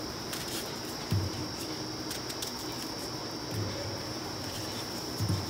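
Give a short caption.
A knife cutting raw plantain into chunks over a ceramic bowl: faint, irregularly spaced soft knocks, about ten in all, as the blade goes through and the pieces drop in. A faint steady high-pitched whine runs underneath.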